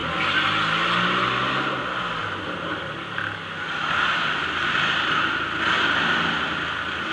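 Democross car's engine running at low speed, heard from inside the car, its revs rising and falling several times.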